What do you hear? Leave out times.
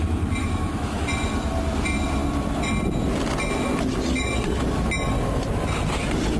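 Norfolk Southern diesel locomotive passing close by.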